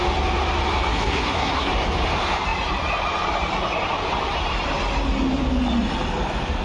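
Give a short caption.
Indian Railways diesel train running past with steady rumble and wheel clatter.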